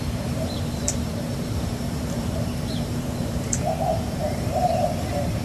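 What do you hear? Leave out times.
A dove cooing in two phrases of several notes.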